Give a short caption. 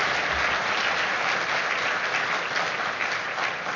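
Audience applauding.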